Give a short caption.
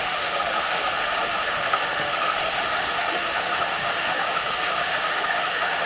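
Narrow waterfall pouring over rock into a plunge pool: a steady, even rush of falling water.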